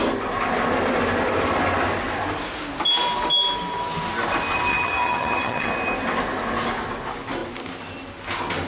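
Thyssenkrupp Evolution machine-room-less traction elevator: its sliding doors run, two short high beeps come about three seconds in, and then a steady thin whine is heard for a few seconds.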